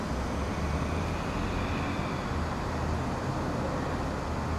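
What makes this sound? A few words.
rumble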